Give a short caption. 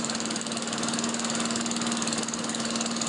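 Lawn mower engine running steadily at an even speed, fuelled by wood gas from a gasifier.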